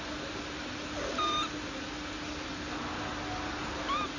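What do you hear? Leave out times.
19-day-old kittens mewing: three short, high, faint mews.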